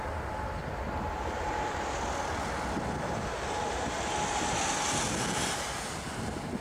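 Boeing 767 jet engines at takeoff thrust during the takeoff roll: a steady rumble with a thin, constant whine that fades near the end, and wind buffeting the microphone.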